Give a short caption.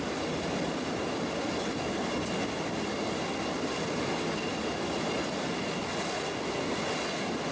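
Train running across a bridge, heard from on board: steady rolling noise of wheels on rails, with a faint high steady tone over it.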